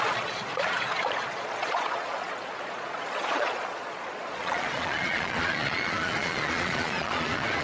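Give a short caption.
Ambient field-recording layer opening a deep house track.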